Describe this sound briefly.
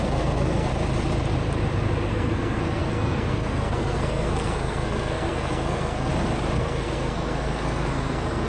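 Mercedes-Benz Atego truck's diesel engine idling steadily.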